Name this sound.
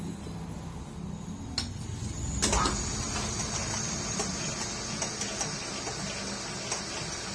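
metal lathe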